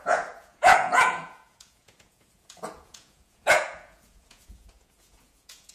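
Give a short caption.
Small Shih Poo puppy barking in alarm at a spinning hula hoop.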